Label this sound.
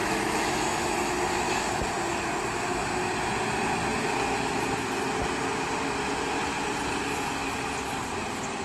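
truck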